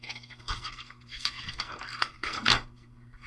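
Sheets of paper and a piece of thin metallic deco foil being handled: soft, intermittent rustling and crinkling with a few small scrapes and taps. A faint steady low hum runs underneath.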